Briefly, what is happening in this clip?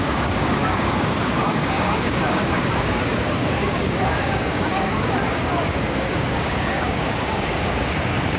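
Steady rush of a small waterfall and a river running over rocks, the water noise unbroken throughout.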